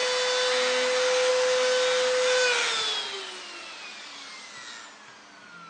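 Plunge router motor running free at full speed with a steady high whine, switched off about two and a half seconds in and spinning down, its pitch falling steadily. A faint knock near the end.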